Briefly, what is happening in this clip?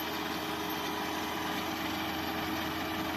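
Rural King RK55 tractor engine running steadily while pulling a Case 3450 round baler through windrows, the tractor and baler drive humming together.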